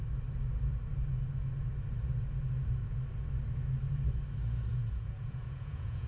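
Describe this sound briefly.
Low, steady rumble of a car driving.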